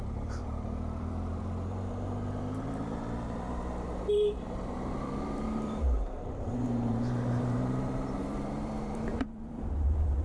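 Motorcycle engine running under way at low city speed, its note rising and falling as the rider accelerates and shifts, with road and wind noise underneath. Near the end the sound jumps abruptly to a different stretch of riding.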